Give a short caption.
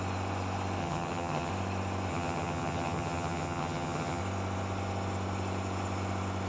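A wooden fishing boat's engine running steadily under way, a constant low drone.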